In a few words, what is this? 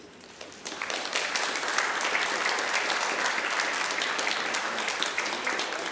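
audience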